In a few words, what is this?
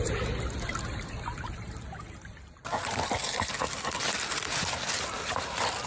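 dog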